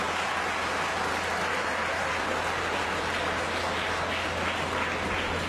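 Audience applauding, a dense steady clapping over a steady low hum.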